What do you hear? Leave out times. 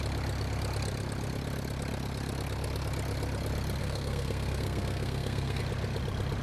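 A vintage biplane's piston engine and propeller running steadily at low power while the plane taxis, a steady low engine note.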